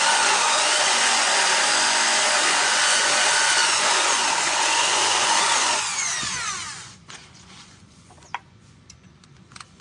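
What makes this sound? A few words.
electric drill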